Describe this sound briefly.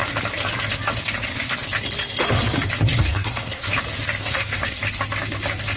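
Chicken pieces deep-frying in a karai of hot oil, a steady dense sizzle full of small crackles.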